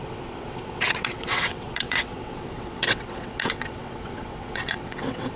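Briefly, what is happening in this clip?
Small hard-plastic clicks, taps and short scrapes from a Mini 4WD chassis and its clear body being handled, in irregular clusters, with a faint steady hum underneath.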